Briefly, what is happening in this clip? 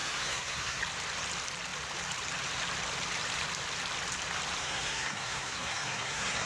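Running stream water.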